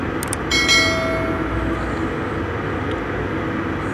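Steady hum of a metro station, with one bright bell-like chime about a second in that rings on and fades away within about a second.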